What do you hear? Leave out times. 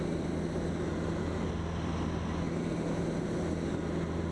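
Single-engine light airplane's engine and propeller droning steadily in flight, heard from inside the cockpit, with a constant low hum.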